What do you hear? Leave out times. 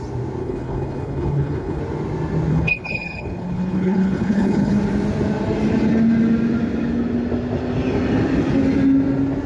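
Electric multiple unit pulling away and passing close by, its traction motors whining in a steadily rising pitch as it gathers speed over the rumble and clatter of wheels on the rails.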